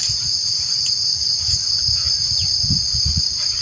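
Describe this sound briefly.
Steady high-pitched chorus of insects running throughout. Under it are soft, irregular low thumps and rustles of gear being handled and footsteps on dry leaf litter.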